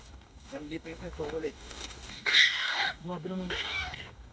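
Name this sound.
baboon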